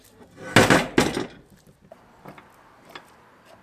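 Heavy cast-iron machine vise set down on a workbench: two loud thunks about a second in, less than half a second apart, then a few light clicks.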